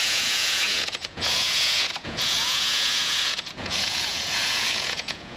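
A power ratchet running shouldered bolts down in four runs of one to two seconds each, with a loud, steady hiss and short pauses between runs.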